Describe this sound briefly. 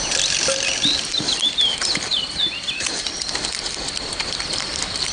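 Outdoor nature ambience.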